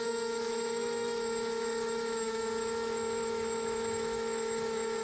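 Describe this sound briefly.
Whine of a QAV280 FPV quadcopter's motors and propellers, heard from on board: a loud, steady pitched whine.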